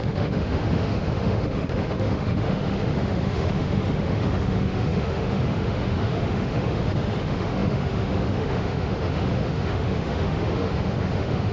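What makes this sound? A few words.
escalator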